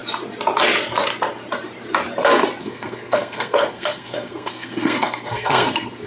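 Irregular light metallic clicks and knocks as the sheet-metal casing and parts of a disassembled bread toaster are handled, the sharpest knocks about two and a half and five and a half seconds in.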